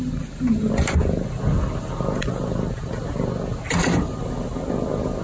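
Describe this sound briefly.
A cat purring, a low steady rumble.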